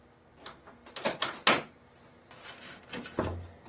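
Scattered clicks and knocks, then a dull thump about three and a half seconds in, from hands working the latch of an SUV's hood to open it.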